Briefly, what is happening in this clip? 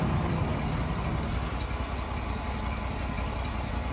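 Band sawmill running with a steady mechanical drone.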